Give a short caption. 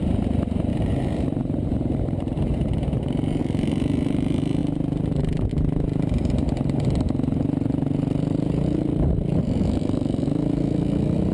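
Off-road motorcycle engine running hard under way, its pitch climbing and dropping several times as the throttle and gears change. Heavy rumble of wind and road noise over the helmet-mounted camera.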